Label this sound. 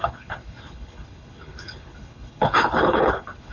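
clicks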